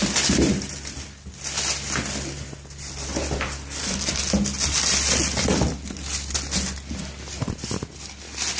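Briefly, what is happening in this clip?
Crinkly cat toys, a tinsel crinkle ball and a feather wand, rustling and crackling in irregular bursts as Bengal kittens bat and pounce on them, with light scuffling of paws on a hard floor.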